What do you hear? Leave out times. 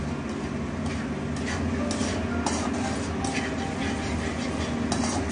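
Metal spatula stirring and scraping thick masala around a nonstick kadai in a string of short strokes, over a steady low hum. The masala is being fried until the oil separates from it.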